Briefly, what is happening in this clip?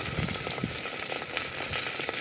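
Bratwursts, onions and peppers sizzling in a small stainless steel pot over a campfire: a steady frying hiss with scattered small crackles.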